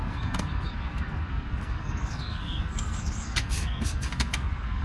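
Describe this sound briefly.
Steady low rumble of road traffic on the surrounding roundabout.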